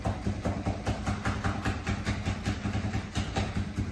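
1989 Yamaha TW200's air-cooled single-cylinder four-stroke engine idling on full choke while warming up from a cold start, with a steady, even exhaust beat.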